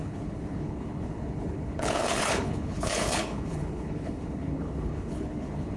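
A deck of playing cards being riffle-shuffled by hand on a felt table: two short riffles about a second apart, over a steady background hum.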